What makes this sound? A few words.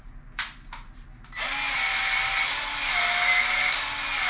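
expansion tool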